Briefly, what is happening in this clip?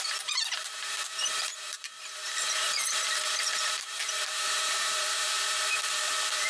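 Workshop sounds of barn-wood frame pieces being knocked and handled on a bench. A power drill runs in short spells.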